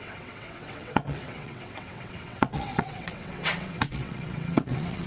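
A heavy butcher's cleaver chopping a mutton leg into pieces on a round wooden chopping block: about seven sharp, uneven chops.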